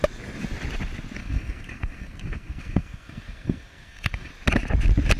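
Wind rumbling on the microphone, with scattered knocks and thumps that grow heaviest near the end.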